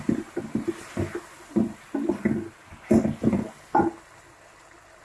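A wooden spoon stirring and scraping potato and onion slices in a metal karahi, with repeated knocks against the pan and a faint sizzle. The stirring stops about three and a half seconds in. The sound cuts out to silence near the end.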